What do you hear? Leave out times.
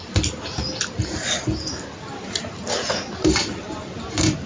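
Close-up eating sounds: mouth clicks, chewing and smacks, and fingers picking food off a metal plate.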